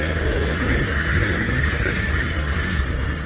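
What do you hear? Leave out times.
Motocross dirt bike engine ridden hard around a dirt track, its pitch rising and falling again and again as the rider revs up and backs off through the gears and turns.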